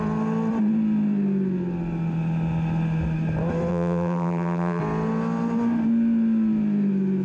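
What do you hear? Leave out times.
A Kawasaki ZX-6R's inline-four engine at race pace, heard from onboard the bike.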